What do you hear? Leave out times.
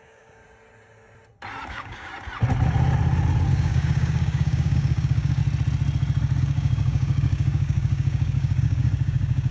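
Ignition key turned on a Ducati 1199 Panigale R with a click.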